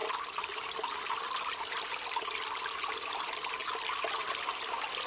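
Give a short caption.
Aquarium waterfall running: a steady splash of water pouring from the spillway into the tank.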